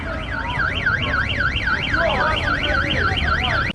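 Car alarm siren sweeping rapidly up and down, about four sweeps a second, with voices faintly underneath; it cuts off suddenly near the end.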